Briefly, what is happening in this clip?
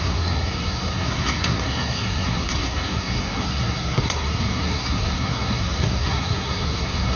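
Steady rain noise throughout, with a metal spoon clinking and scraping against metal camping bowls and pots a few times.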